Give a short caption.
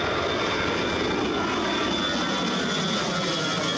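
Twin-engine jet airliner climbing out after takeoff and passing low overhead, its engines loud at takeoff thrust. A high whine slides down in pitch as it goes over.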